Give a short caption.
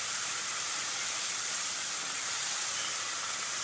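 Floured squid pieces deep-frying in hot oil in a pan: a steady, dense sizzle of bubbling oil.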